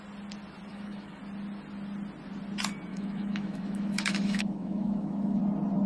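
SLR camera shutter clicking: a single click about two and a half seconds in, then a quick cluster of clicks a second or so later. A low steady hum grows gradually louder underneath.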